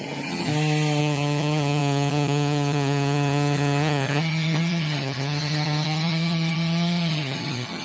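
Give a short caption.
A two-stroke chainsaw revs up and runs at high speed while cutting wood, its engine note sagging and recovering several times under load.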